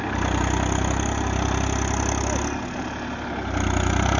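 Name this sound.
tractor engine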